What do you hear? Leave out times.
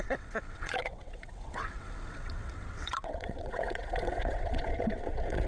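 Muffled gurgling and bubbling of seawater around a camera held under the surface.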